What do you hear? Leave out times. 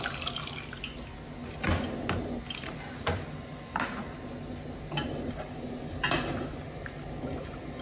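Water boiling in a covered stainless steel pot on an induction hob, with a steady low hum.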